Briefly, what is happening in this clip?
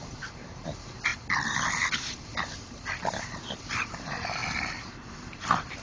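A French bulldog and a pug growling at each other in play, in irregular short bursts.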